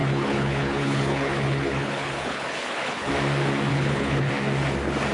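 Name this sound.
boat engine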